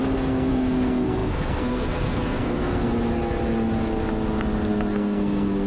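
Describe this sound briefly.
Sportbike engine running at highway speed under heavy wind rush on the microphone.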